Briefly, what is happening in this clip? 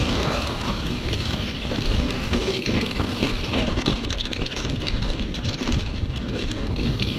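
Giant Reign mountain bike ridden fast downhill over dirt and rocks: tyres rolling and skidding on the trail, with the chain and frame rattling and clattering over the bumps, mixed with wind noise on the microphone.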